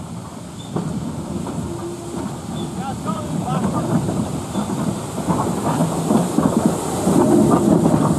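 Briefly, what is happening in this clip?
BR Standard class 4 2-6-4T steam tank locomotive running past at low speed with no train, its rods and motion knocking and steam hissing.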